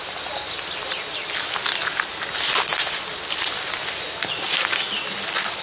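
Footsteps through garden undergrowth: irregular crackles and snaps of twigs and leaves underfoot, loudest about two and a half to three and a half seconds in.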